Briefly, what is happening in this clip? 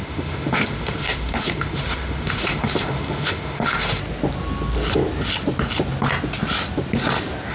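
Metal spoon stirring a thick paste in a small bowl, with quick scraping and clicking against the sides.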